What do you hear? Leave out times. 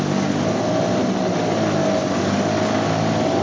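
Evinrude 3.3 hp two-stroke outboard running steadily in a water test tank.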